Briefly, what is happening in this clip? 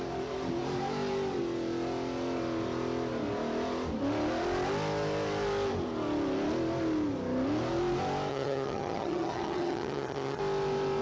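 Ultra4 race buggy's engine revving hard under heavy load on a muddy climb, its pitch repeatedly rising and dipping while held at high revs.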